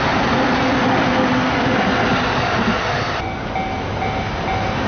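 A Keikyu train running past over the level crossing, a loud rushing rail noise that thins sharply about three seconds in. A level-crossing alarm rings on as a steady repeating tone.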